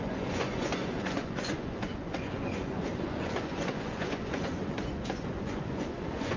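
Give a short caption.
Freight wagons of a long train rolling past close by: a steady rumbling rattle with rapid clickety-clack of wheels over the rail joints.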